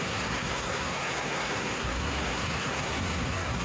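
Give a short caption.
Fountain jets splashing steadily into a stone basin: a constant hiss of falling water.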